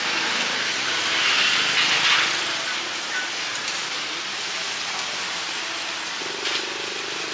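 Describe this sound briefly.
Steady street traffic noise, with vehicles passing and swelling past, and a few short clicks and knocks.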